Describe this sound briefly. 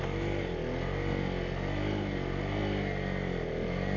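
ATV engine running as the quad is ridden along a muddy trail, its note rising and falling with the throttle.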